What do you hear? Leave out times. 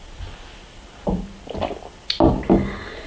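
A few gulps of beer.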